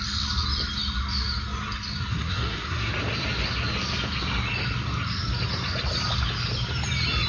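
Many forest birds chirping and calling in quick, overlapping short notes, over a steady low rumble; a few lower, wavering call notes come in near the end.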